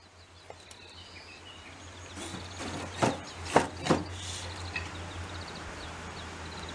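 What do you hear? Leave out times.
Bricks and wooden boards knocked down into a stainless-steel sink.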